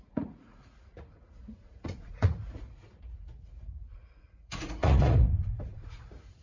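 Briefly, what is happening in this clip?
Footsteps climbing wooden stairs.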